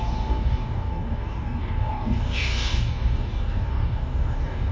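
Caterpillar C15 diesel in a Peterbilt 379 idling with a steady low rumble, heard from inside the cab. A short hiss of air comes about halfway through.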